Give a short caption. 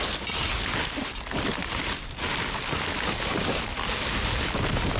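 Plastic garbage bags rustling and crinkling as gloved hands rummage through a wheelie bin, with a steady run of small crackles and knocks.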